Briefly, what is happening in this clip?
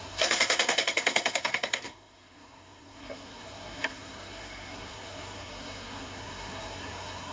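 Korean SH43HD hydraulic rock breaker on a JCB backhoe hammering its chisel into rock in rapid, even blows.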